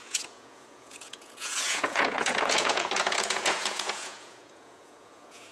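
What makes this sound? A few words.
paper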